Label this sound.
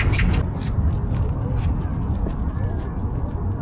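bird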